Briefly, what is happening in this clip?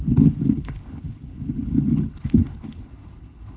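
Snap-off utility knife blade shaving thin curls off a bar of soap.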